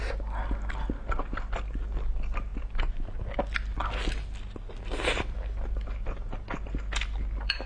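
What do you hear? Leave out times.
Close-miked chewing and wet mouth clicks of a person eating a large soft steamed dumpling with a kidney-bean and meat filling, with a few louder, longer mouth sounds between the bites.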